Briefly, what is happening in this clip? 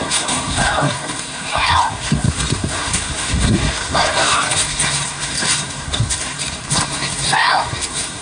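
Children shouting and squealing while bouncing on a backyard trampoline, with scattered dull thuds from the jumps.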